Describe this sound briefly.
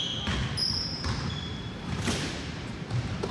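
Basketball game sounds in a gym: a ball bouncing repeatedly on the court, sneakers squeaking in short high chirps, and players' voices calling out, all echoing in the hall.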